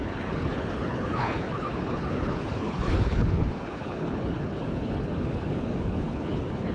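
Ocean surf breaking and washing up the beach, a steady rushing noise, with a low rumble on the microphone about three seconds in.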